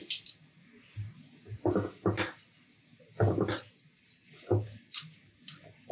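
Serving utensils clinking and knocking against a metal serving tray while food is arranged on it: a series of sharp light clinks and duller knocks, irregularly spaced.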